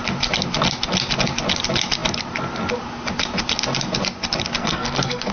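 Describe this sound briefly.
Strip of tin-can metal raking in the keyway of a Master dimple padlock.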